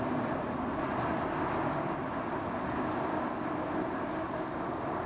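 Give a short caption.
Underground cable-hauled funicular car running on its rails through a tunnel: a steady, loud rumble.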